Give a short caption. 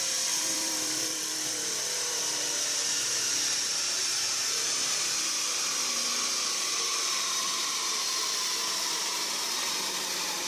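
Mercedes C63 AMG estate's V8 running on a chassis dynamometer together with the spinning dyno rollers: a steady loud roar, with whines that slowly fall in pitch.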